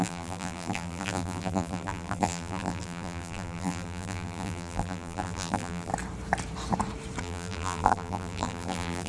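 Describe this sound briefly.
A small dog licking a man's face and head right at the microphone.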